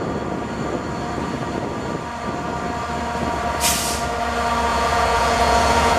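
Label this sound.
freight train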